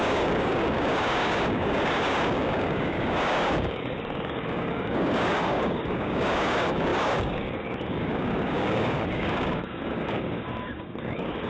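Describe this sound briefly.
Tamiya TT-01 electric RC car running flat out on asphalt, heard loud and harsh from the camera riding on its body: a dense rush of motor and drivetrain whine with tyre noise.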